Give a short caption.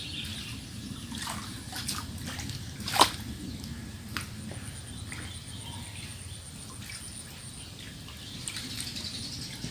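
Shallow muddy water sloshing, trickling and splashing as hands and a plastic crate scoop and stir through a drying pond's last puddle.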